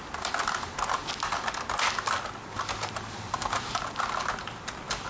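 Typing on a computer keyboard: a run of unevenly spaced keystroke clicks, with one harder key strike about two seconds in.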